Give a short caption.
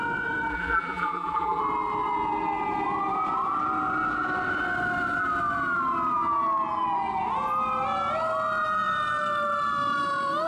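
Sirens of an American LaFrance fire engine and a Ford F-450 ambulance running an emergency response.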